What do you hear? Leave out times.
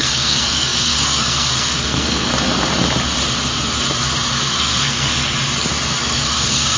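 Soap-soaked sponge squeezed and worked by hand in a sink of suds, giving a steady wet fizzing of foam over a running tap stream.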